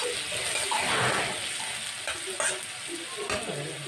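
Chopped onion sizzling as it fries in oil in a metal kadai, stirred with a flat metal spatula that scrapes round the pan and strikes its side with several sharp taps. The onion is being fried to a medium brown.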